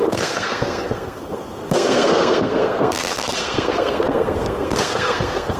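Lesi Scepter firework shells bursting: a small bang under half a second in, a loud bang about one and a half seconds in and another near four and a half seconds in. Dense crackling from the bursting stars fills the gaps between them.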